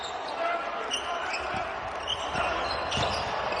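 Basketball being dribbled on a hardwood court, a few separate bounces, with faint court noise in a largely empty arena.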